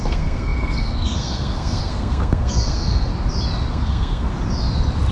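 A bird calling over and over, a series of short, high notes that each slide downward, more than one a second, over a steady low rumble.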